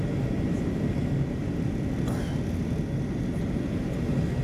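Airliner engines and rushing air heard inside the passenger cabin in flight: a steady low rumble with a faint high whine running through it, and a brief faint click a couple of seconds in.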